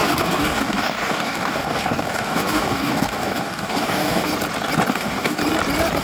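Two-wheel walking tractor's single-cylinder diesel engine chugging steadily at low revs as it pulls a loaded trailer slowly over rough ground.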